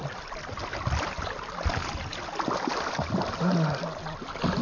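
River current rushing and gurgling close by, with a few brief sharp knocks and splashes in the middle.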